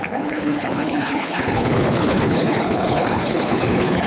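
Fireworks crackling in a dense, rapid string over a football crowd singing; the crackle swells about one and a half seconds in.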